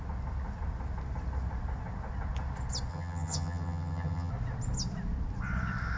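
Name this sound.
blue tit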